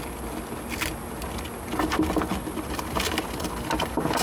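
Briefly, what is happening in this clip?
Hands pressing the Velcro-backed plate system into a nylon M1955 flak vest.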